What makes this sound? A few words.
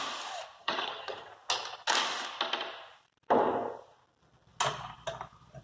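cordless driver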